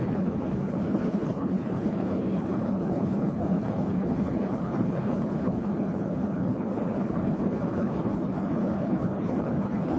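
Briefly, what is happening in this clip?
Airliner cabin noise on the descent to landing: a steady drone of engines and airflow with a strong low hum, heard from inside the cabin.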